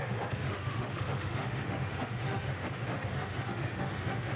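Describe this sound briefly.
Tractor running steadily with strange noise from its gearbox, which the owner puts down to failing main-shaft bearings between the clutch and the gearbox, their ball cages gone.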